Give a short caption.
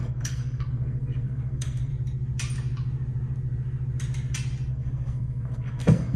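Manual caulking gun laying a bead of urethane: light clicks and handling of the gun.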